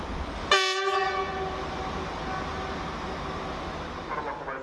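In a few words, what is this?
train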